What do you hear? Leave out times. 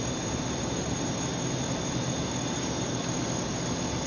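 A steady, high-pitched chorus of night insects.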